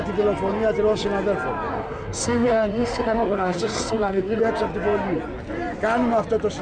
Athens. Interview with trade unionists - 06.05.2010
Ilias Vrettakos, assistant chairman, ADEDY.
Jiorgos Gabriilidis, assistent chairman, GESAE.
Περιφέρεια Αττικής, Ελλάδα, European Union, 11 May 2010, 13:25